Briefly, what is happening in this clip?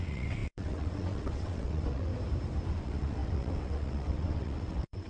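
Steady low rumble of a moving escalator, broken by two brief silent gaps.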